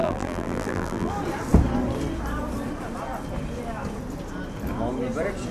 bratislava, market at zilinska street - market atmosphere IX
recorded with binaural microphones
Bratislava, Slovakia, 26 October 2013, 12:04